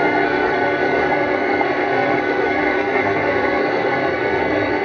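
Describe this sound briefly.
Lionel O-gauge model train running past on FasTrack, its passenger cars rolling by with a steady humming rumble.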